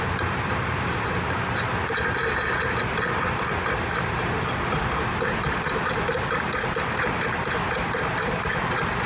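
Light metallic ticking, several small clicks a second, as stainless nuts are run down hand-tight onto the studs of a turbo wastegate plate.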